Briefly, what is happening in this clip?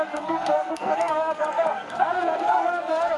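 Several men shouting and calling over one another continuously, raised voices at a kabaddi match as a raider is tackled.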